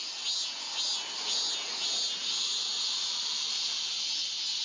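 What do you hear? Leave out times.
Cicada singing.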